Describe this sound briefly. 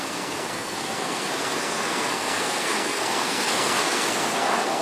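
F/A-18 fighter jet's twin engines, a loud continuous jet roar as the aircraft manoeuvres overhead, with a sweeping, phasing hiss as its distance and angle change.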